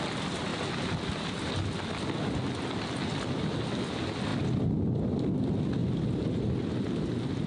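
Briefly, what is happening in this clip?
Heavy rain pouring steadily in a thunderstorm.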